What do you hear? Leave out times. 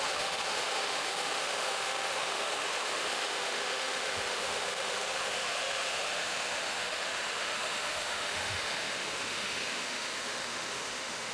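Volkswagen 1.4 TSI turbocharged four-cylinder petrol engine idling steadily, heard up close in the open engine bay.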